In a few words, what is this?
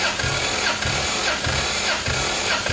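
engine cranking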